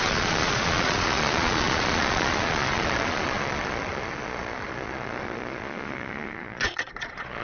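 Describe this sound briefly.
Model rocket motor burning, heard from a camera riding on the rocket.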